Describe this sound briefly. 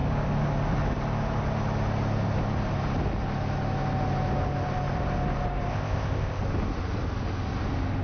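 Snowmobile engine running under way over snow.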